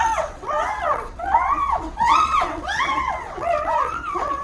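Dog whining: a string of short, high whimpers that rise and fall in pitch, two or three a second.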